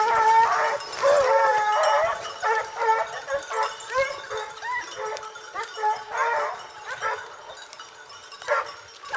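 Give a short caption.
A pack of Porcelaine hounds baying in chorus as they trail a hare, many voices overlapping.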